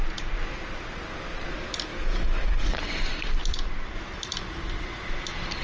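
Several faint computer mouse clicks spread over a few seconds, a couple of them in quick pairs.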